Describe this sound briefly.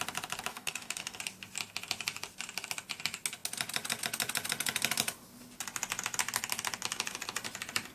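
Fast typing on a Razer BlackWidow mechanical keyboard with Kailh Orange tactile switches.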